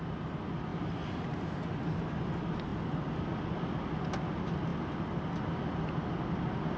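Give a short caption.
Steady airliner cabin noise during the descent on final approach: a constant rush of engines and airflow with a low hum.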